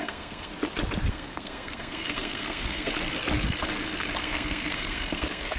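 Mountain bike riding along a dirt trail: rumbling tyres with scattered clicks and rattles from the bike going over bumps, and two heavier low thumps, one about half a second in and one past the middle.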